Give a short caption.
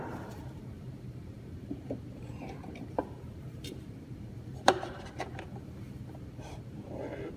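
Heavy three-jaw lathe chuck being handled and fitted onto the lathe spindle nose: a few sharp metal clunks.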